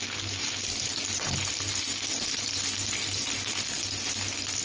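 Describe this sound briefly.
Minced garlic sizzling and crackling in hot oil in a nonstick frying pan as it is sautéed, stirred with a wooden spatula that scrapes and now and then knocks on the pan. A low steady hum runs underneath.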